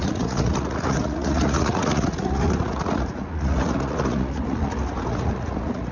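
Street noise picked up by a hand-held phone while walking: a steady rumbling, rustling wash of road traffic, with the microphone rubbing and crackling against clothing.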